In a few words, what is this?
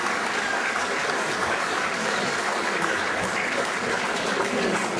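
crowd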